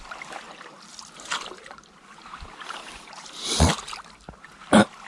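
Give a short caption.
Stand-up paddleboard paddle strokes in the water: water trickling and dripping off the blade between strokes.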